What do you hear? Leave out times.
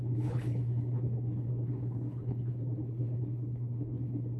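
Water running from a bathroom tap into the sink with a few short splashes, as lather is rinsed off the face after a shave, over a steady low hum.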